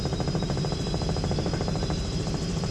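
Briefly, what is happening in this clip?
Robinson R66 turbine helicopter in steady flight, heard from inside the cabin: a constant low rotor and engine rumble with a thin, steady high whine.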